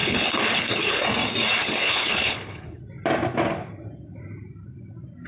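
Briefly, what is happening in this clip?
Raw peanuts being stirred in a frying pan, a dense rattling clatter of nuts and utensil against the pan.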